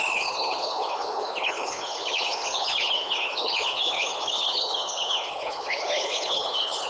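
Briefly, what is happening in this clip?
Small birds twittering and singing in quick high-pitched phrases throughout, over a steady background hiss.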